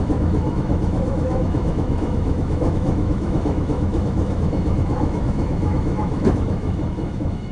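Onboard running sound of a 1950 Nippon Sharyo–built Nagasaki Electric Tramway Series 202 streetcar: a steady low rumble of the wheels and traction motors on the rails. A single sharp click comes about six and a half seconds in, and the rumble grows a little quieter near the end.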